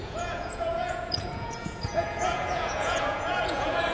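Court sound of a basketball game in play: a ball dribbling on the hardwood floor, short squeaks of sneakers and scattered voices echoing in the arena.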